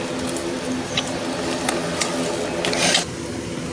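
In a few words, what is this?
food preparation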